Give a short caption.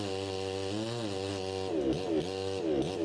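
Stihl two-stroke petrol chainsaw running loud while cutting through a coconut trunk.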